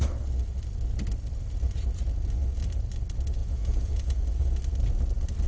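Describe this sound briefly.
Steady low rumble with occasional light clicks and taps.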